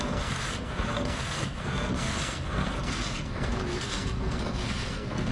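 Water-powered up-and-down (sash) saw cutting through a log, a rasping stroke repeating about two and a half times a second over a steady low rumble.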